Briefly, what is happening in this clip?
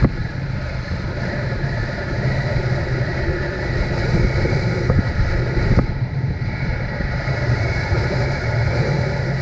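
Motorcycle engine running steadily at cruising speed, mixed with wind rushing over the microphone.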